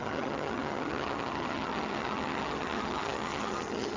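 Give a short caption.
Keihan 6000-series electric commuter train pulling into a station, its wheels rumbling on the rails and its motors whining. The whine falls slowly in pitch as the train slows to stop.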